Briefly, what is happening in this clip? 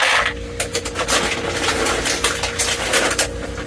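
A bag of peanuts in the shell being handled: papery rustling and light clattering.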